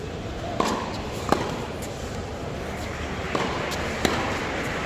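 Tennis ball being struck with racquets in a volley exchange: four sharp pops in two quick pairs, over a murmur of voices in a large hall.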